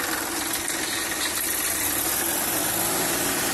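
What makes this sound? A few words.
tractor engine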